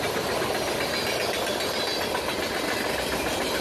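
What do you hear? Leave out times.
Railroad cars of a passing train rolling by on the track, a steady rumble without let-up.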